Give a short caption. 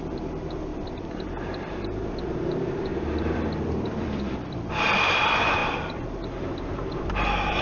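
A road vehicle's engine running as it drives, heard from inside the cab, its note shifting a few times. Several short breathy hisses sound over it.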